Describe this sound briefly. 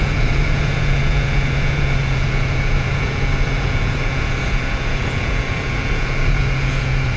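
Motorcycle engine running steadily while riding, its low drone under continuous wind and road rush on the microphone; the engine note rises and falls slightly through the curves.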